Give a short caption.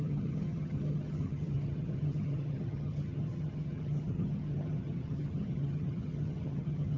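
Passenger train running along the track, heard from inside the carriage: a steady low running noise with a few brief knocks.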